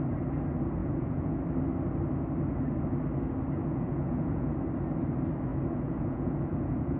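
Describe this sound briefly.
Steady low cabin drone of a Boeing 737 MAX 8 in descent, heard from inside the cabin: airflow over the fuselage and its CFM LEAP-1B engines.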